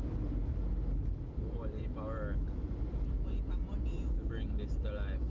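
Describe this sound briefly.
Car on a highway heard from inside the cabin: a loud, steady rumble of road and engine noise.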